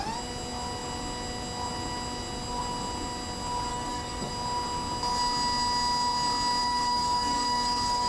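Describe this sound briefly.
PrimaLuceLab Esatto 2-inch focuser's stepper motor running.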